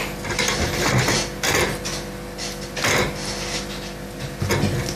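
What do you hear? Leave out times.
Close handling sounds of a fishing rod's thread binding being worked by hand at a bench: scattered light clicks and rubs of fingers, thread and tools on the rod.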